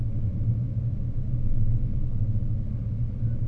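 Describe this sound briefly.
Steady low rumble of a vehicle driving on a highway.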